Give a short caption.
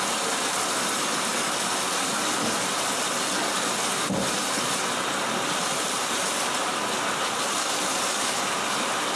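Kitchen tap running a steady stream into a stainless-steel sink, with two light knocks.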